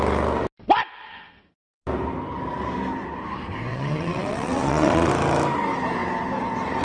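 A car doing donuts: its engine revving up and down over a steady tire squeal. The sound cuts out for about a second and a half near the start, with a sharp click in the gap.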